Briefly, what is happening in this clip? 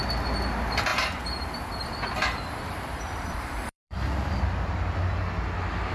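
Mercedes-Benz Citaro city bus passing close by.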